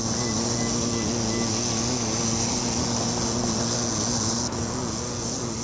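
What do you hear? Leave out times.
Bumblebee buzzing close by as it forages on and flies around a sunflower, a steady hum with a slightly wavering pitch, over a steady high hiss.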